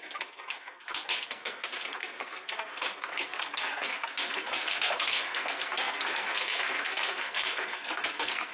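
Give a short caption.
Hail mixed with rain pelting a wooden deck and the window glass: a dense patter of small, hard ticks.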